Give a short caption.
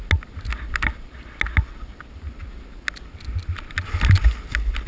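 Skis hissing through deep powder snow in patches, with irregular sharp knocks and clatter and a low rumble of wind and vibration on a head-mounted camera.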